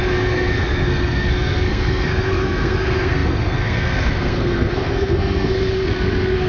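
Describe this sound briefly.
2019 Yamaha R3's parallel-twin engine pulling at high revs at road speed, its steady tone rising and falling slightly through the bends, over heavy wind rush on the microphone.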